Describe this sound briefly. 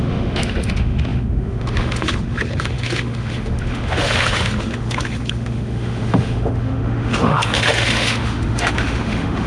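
A small redfish splashing at the water's surface beside a kayak as it is landed.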